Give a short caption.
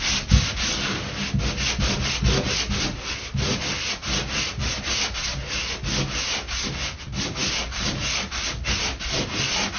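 Hand drywall sanding block rubbing back and forth over dried spackle on a wall patch in quick, even strokes, taking down excess compound and a ridge so the patch lies flush.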